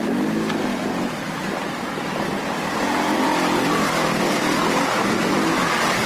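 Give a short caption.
ATV engine revving, its pitch rising and falling again and again, over a steady rushing noise.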